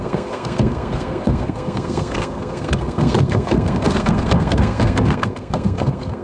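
A steady motor hum with a dense, irregular run of knocks and clatter over it, heaviest in the middle and easing off near the end.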